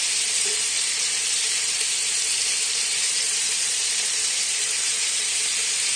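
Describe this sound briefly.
Masala-coated sardines frying in hot coconut oil in a pan.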